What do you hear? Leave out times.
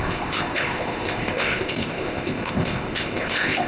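Scattered light clicks and taps of a wire-mesh skimmer against a metal pan and plate as fried kala jamun are lifted out and set down, over a faint steady hum.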